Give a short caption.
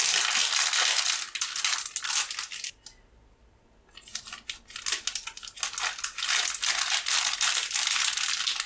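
Thin clear plastic wrapper crinkling and crackling in bursts as gloved hands open it and pull out sticks of modelling clay.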